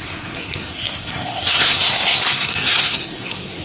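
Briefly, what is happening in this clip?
A thin plastic carrier bag and plastic snack wrappers crinkling and rustling as they are handled and stuffed into the bag.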